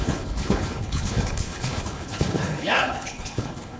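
Hoofbeats of a ridden horse on the soft dirt footing of an arena.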